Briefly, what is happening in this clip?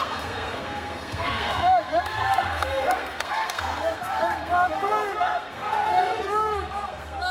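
Gym crowd and mat-side coaches shouting over one another, many overlapping yells echoing in the hall, with a few scattered thumps.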